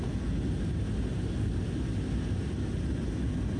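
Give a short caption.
Steady cabin noise of a jet airliner descending on approach: a constant loud rush of engine and airflow, heaviest in the low end.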